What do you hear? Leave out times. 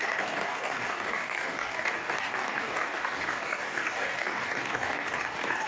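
Large audience applauding steadily, with a few faint shouts among the clapping.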